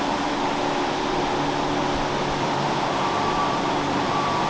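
Steady rushing noise of a pot of salt water at a rolling boil over a portable gas cooker's burner, with the flowing creek beside it.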